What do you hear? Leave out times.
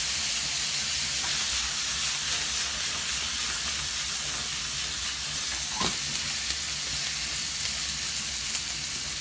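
Offal, green onion and asparagus sizzling steadily in a nonstick frying pan over a gas flame, stirred with a wooden utensil, with a few light taps against the pan.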